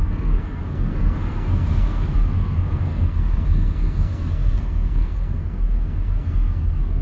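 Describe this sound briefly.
A car driving at low speed along a town street: a steady low rumble of engine and tyre noise.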